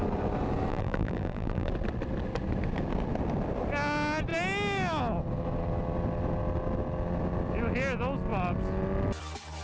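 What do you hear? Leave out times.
Kawasaki Ninja H2 supercharged inline-four running at freeway speed under a heavy rush of wind.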